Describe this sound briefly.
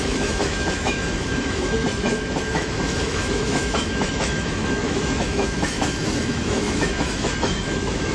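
Grain hopper wagons of a freight train rolling steadily past, their wheels clicking rapidly over rail joints above a constant low rumble. A thin, steady high whine sits over the rumble.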